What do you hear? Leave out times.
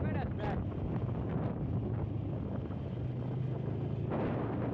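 Wind buffeting the microphone of a phone carried on a moving motorcycle, over the steady hum of the motorcycle's engine.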